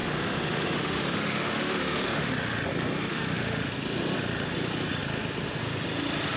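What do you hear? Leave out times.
Motor scooter being ridden at a steady pace, its small engine running under a continuous rush of road and air noise heard from the rider's seat.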